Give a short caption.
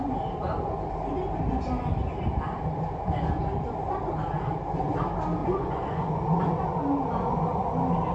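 Jakarta MRT train running, heard from inside the passenger car: a steady rumble from the wheels and running gear.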